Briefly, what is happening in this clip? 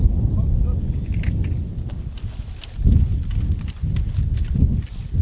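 Several Mercedes-Benz G-Class (Wolf) military off-road vehicles driving past on a dirt track: a steady engine hum with a rougher rumble of engines and tyres that grows louder as they pass close.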